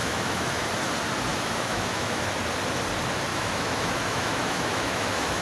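Steady, unbroken hiss of air from a refrigerator compressor rigged as an air compressor for spray painting.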